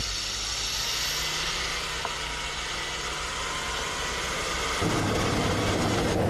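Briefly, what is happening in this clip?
Oshkosh JLTV with chained tyres driving through deep snow: engine running under a steady hiss of spraying snow.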